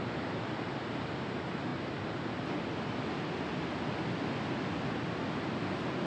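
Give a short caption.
Dettifoss waterfall, a very large volume of water plunging about 45 m into its canyon, heard as a loud, steady rushing.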